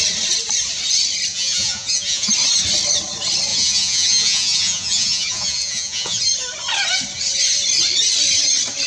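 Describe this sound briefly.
A crowd of parrots calling at once, red-and-green macaws among them: a dense, high-pitched chatter with louder harsh squawks breaking through now and then.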